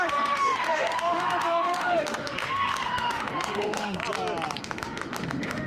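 Spectators on a rugby sideline shouting and yelling encouragement over one another in long, drawn-out calls. Scattered clapping joins in from about two and a half seconds in.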